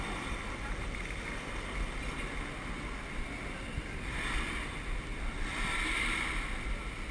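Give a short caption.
Wind rumbling on a bicycle head-cam's microphone, with rolling street and traffic noise underneath.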